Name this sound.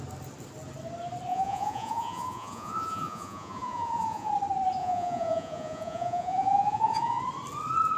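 siren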